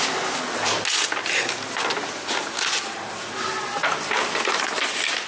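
Scissors snipping through a sheet of paper, with the paper rustling and crackling as it is handled: a string of irregular sharp snips.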